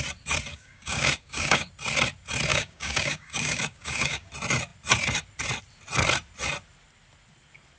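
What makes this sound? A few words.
coconut grater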